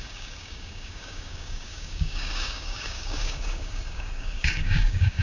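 Skis sliding over packed snow with wind buffeting the action camera's microphone as a steady low rumble; the scraping hiss grows about one and a half seconds in, and near the end a quick cluster of sharp knocks and thumps is the loudest part.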